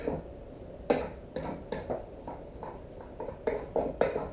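Cooking utensil scraping and clacking against a wok as sliced peppers and onion are stirred and sautéed, a string of irregular light knocks about every half second. The wok is still heating up.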